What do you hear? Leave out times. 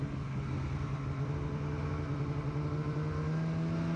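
Polaris Pro RMK 800 snowmobile's two-stroke twin engine running under way.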